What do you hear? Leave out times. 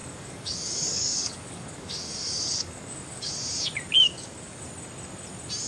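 Golden-headed cisticola singing.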